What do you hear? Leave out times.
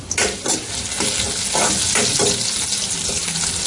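Chopped onions frying in hot oil in an iron karahi.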